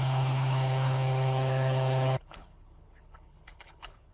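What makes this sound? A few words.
power screed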